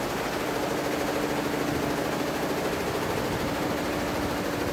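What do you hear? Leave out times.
Embroidery machine running steadily: a continuous mechanical whir with a low motor hum.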